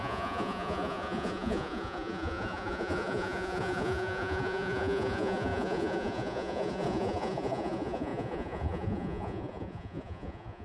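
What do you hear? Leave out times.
JR Kyushu 817-series electric train pulling out and accelerating past. Its motors whine in several tones that climb steadily in pitch, over the rumble and clack of the wheels on the rails.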